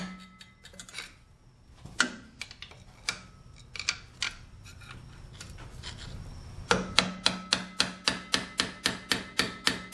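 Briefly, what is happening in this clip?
Hammer blows on an orange-handled screwdriver set against a golf cart's driven clutch, trying to knock the stuck clutch loose.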